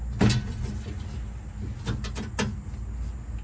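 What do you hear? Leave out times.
Irregular knocks, clicks and scraping from a galvanized steel sheet being shifted and forced into position by hand, over a low steady hum.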